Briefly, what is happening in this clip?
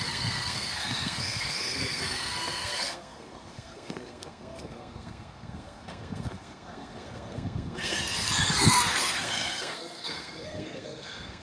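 Electric RC touring car running on the track: a high motor whine that rises and falls with the throttle.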